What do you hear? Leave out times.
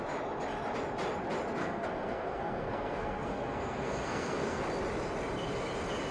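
New York City subway R160B train with Siemens propulsion running on the rails: a steady loud rumble with a run of sharp clicks over rail joints early on.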